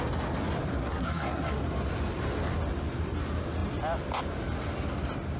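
Freight cars of a train, centerbeam flatcars and covered hoppers, rolling past with a steady low rumble of steel wheels on rail. A brief higher-pitched sound comes about four and a half seconds in.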